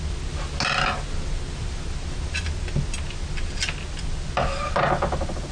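Small airsoft gearbox parts being handled on a work mat: a few light clicks and ticks, with a brief louder scrape or clatter about a second in and another near the end.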